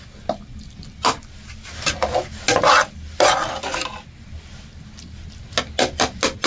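A metal ladle stirring and scraping cooked food in an aluminium cooking pot, with scattered clinks against the pot. Near the end comes a quick run of sharp metal taps, about five a second, as the ladle knocks against the metal.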